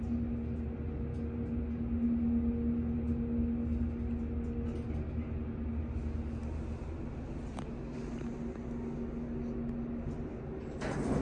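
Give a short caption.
Schindler hydraulic elevator's pump motor humming steadily over a low rumble as the car rises, heard from inside the cab.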